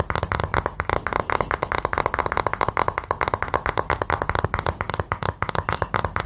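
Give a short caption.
Fingertips tapping and rubbing close to a sensitive microphone, making a rapid, dense crackle of small clicks.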